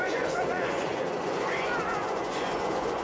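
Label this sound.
rumble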